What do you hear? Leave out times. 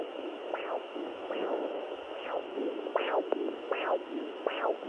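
Sonoline B 3 MHz pocket fetal Doppler with the volume up, picking up the mother's own pulse rather than the baby's heartbeat.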